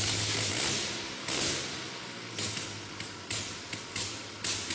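A Gnome rotary engine over a hundred years old is spinning up during a start, firing in separate, irregular bangs rather than running steadily. It sounds like a noisy rush at first, then a loud bang, then single bangs about every half second.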